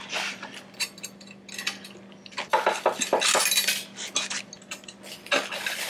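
Flat steel brackets clinking and tapping against the aluminium frame of an A/C condenser as they are handled and fitted on a steel workbench: a string of short metal taps, busiest about two seconds in, with a brief rustle near the end.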